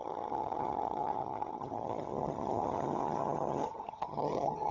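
Skateboard wheels rolling on pavement, growing louder as the board approaches, then the sharp crack of the tail popping an ollie about four seconds in and the slap of the board landing a moment later.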